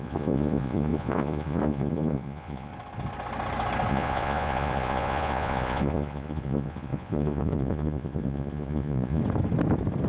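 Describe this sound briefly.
Semi truck's Detroit Diesel Series 60 turbo diesel idling under heavy wind buffeting on the microphone.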